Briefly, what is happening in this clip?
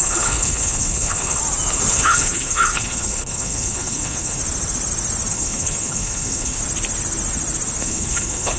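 Steady high-pitched chorus of insects in a late-summer meadow. A bird gives short calls over it.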